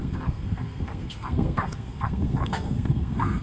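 Shih Tzu–Chihuahua mix puppies chewing and licking a hand right at the microphone: many short, irregular little mouth sounds and puppy noises over the low rumble of handling.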